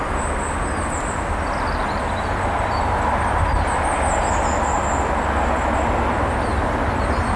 Cofton Hackett, Birmingham, UK - Lickey Hills (boundary)
Recorded on the edge of Lickey Hills Country Park with a Zoom H4N.
21 September 2016